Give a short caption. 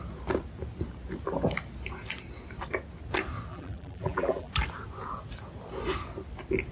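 Close-miked chewing of soft cream-filled bread.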